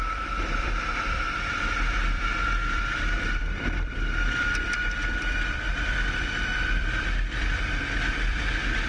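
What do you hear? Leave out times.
Palatov DP1e electric race car at speed, heard from the cockpit.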